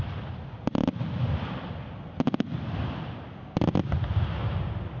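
Aerial firework shells bursting overhead in three quick clusters of several sharp bangs, about a second and a half apart, over a continuous rumble.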